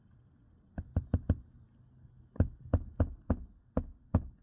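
Claw hammer striking a nail under a lifted asphalt shingle tab: a quick run of four blows, then six more spaced a little further apart, the later ones with a faint high metallic ring.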